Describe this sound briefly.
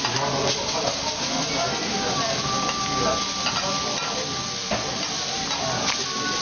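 Shredded cabbage sizzling on a hot steel teppan griddle while metal spatulas mix and scrape through it: a steady frying hiss with frequent short clicks of metal on the griddle.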